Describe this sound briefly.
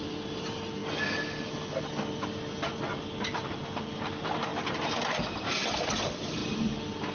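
ENERPAT two-ram hydraulic can baler's power unit running with a steady hum.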